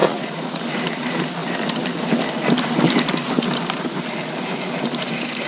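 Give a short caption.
Liv Hail mountain bike rolling along a dirt singletrack: a steady rumble of tyres and frame, broken by sharp clicks and rattles over bumps.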